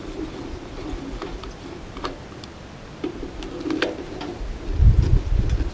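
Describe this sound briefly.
Scattered light clicks and ticks of a screwdriver working the screws of a cement mixer's drive housing and switch box.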